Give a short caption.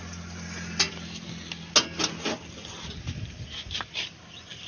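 Rustling and footsteps as a full sack of melons is carried up and handled.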